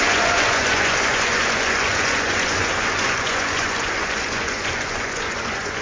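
A group of people clapping, dense and steady, slowly dying down.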